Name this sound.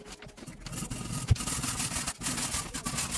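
hand saw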